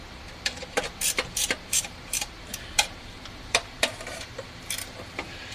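Irregular sharp metallic clicks and clinks, about fifteen in all and busiest in the first half, from a socket wrench with a long extension being worked on a spark plug.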